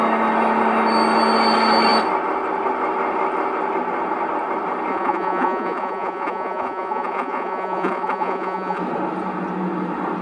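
PIKO G-scale BR 118 model diesel locomotive running on its track and coming to a stop. A steady hum with a high whine cuts off about two seconds in, leaving a rougher, lower running sound that carries on.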